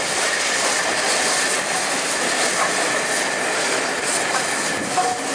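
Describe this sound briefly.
Steam-hauled passenger train passing: the Peppercorn A1 Pacific 60163 Tornado and its coaches, wheels clacking over the rail joints.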